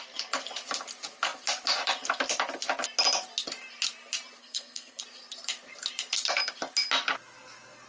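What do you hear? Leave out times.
Wooden spoon knocking and scraping against a ceramic bowl as strawberries are crushed.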